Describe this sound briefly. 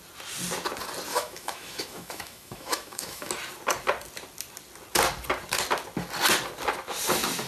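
A cardboard keyboard box and its packaging handled and opened: irregular knocks, scrapes and rustling.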